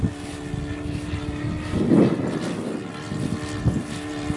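The four-stroke O.S. FS40 glow engine of a radio-controlled model airplane runs in flight, a steady drone from high overhead. Low gusts of wind buffet the microphone, the strongest about two seconds in.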